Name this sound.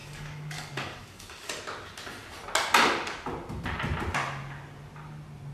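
paper bag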